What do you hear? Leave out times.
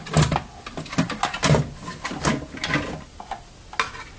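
Scattered clicks and knocks of a cable modem and its cables being handled as an Ethernet cable is unplugged from its back.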